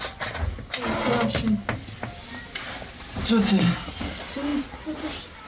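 Voices speaking in short phrases, with a few light knocks and clicks between them.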